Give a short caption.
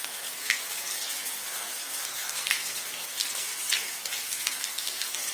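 Steady rain falling, an even hiss with a few louder single drop ticks standing out now and then.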